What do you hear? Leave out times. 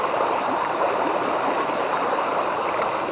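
Steady rushing of a shallow, low-flowing river current.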